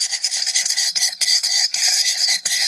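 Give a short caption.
A thin metal stick scraping round and round a large metal spoon while stirring boiling heroin in it: a dense, continuous metallic rasp that starts a moment in.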